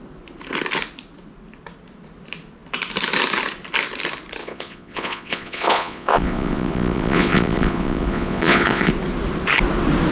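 Thin plastic packaging bags and paper inserts crinkling and rustling as they are handled. The rustling comes in short patches at first, then becomes denser and louder in the second half, with a few sharp clicks.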